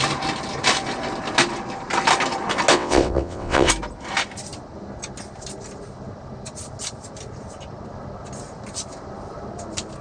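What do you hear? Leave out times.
Irregular sharp knocks and wooden clatter as pallet timber is struck and pried apart with a hammer.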